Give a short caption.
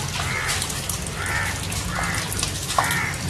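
Rainwater running and splashing off a terrace in light rain, a steady wash of water with many small drips. Several short runs of quick repeated calls come through above it.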